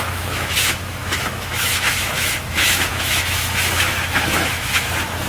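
A blue shop towel rubbed back and forth along the bed ways of a Jet 1642 lathe, a quick string of hissing wiping strokes.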